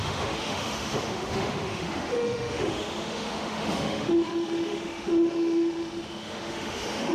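Electric RC short course trucks racing on a clay track: the whine of their motors and drivetrains rising and falling over the rumble of tyres on dirt. From about halfway a steadier whine comes in, breaking off briefly and resuming.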